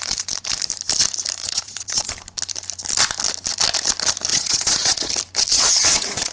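A trading card pack's wrapper crinkling and tearing as the pack is ripped open and handled, a dense crackle with a short lull about two and a half seconds in.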